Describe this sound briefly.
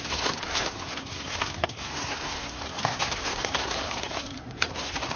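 Aluminum foil crinkling and crumpling as hands fold and press it into a sealed packet around a rack of smoked ribs.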